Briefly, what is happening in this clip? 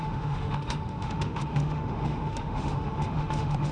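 Riding noise of a bicycle heard from a handlebar-mounted camera: tyres rolling on pavement and wind rush, with a steady low hum underneath. The rush drops briefly a few times.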